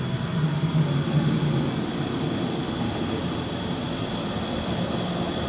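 Water-store bottle sanitizer spraying into an empty 5-gallon plastic water jug: a steady rushing hiss with a thin, constant high whine, switched on at the start.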